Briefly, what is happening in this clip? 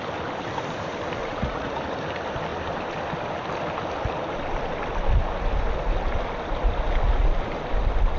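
Stream water running steadily.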